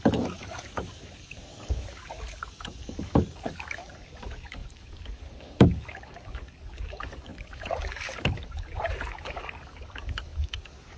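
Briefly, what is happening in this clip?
Kayak paddling: the paddle blades dip and splash in the water.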